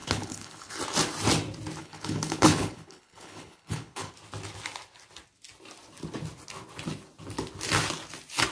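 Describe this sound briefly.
Plastic wrapping crinkling and rustling in irregular bursts as it is pulled and crumpled off a cardboard parcel.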